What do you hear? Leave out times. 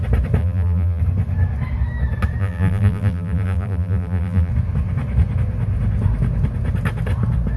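A wooden stick scrubbing and scraping grime from a wet coin, a continuous rapid scratchy rubbing made of many small ticks.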